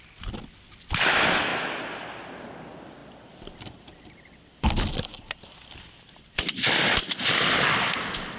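Shotgun shots at passing doves: a loud report about a second in and another about six seconds in, each trailing off into a long rolling echo, with a shorter burst between them.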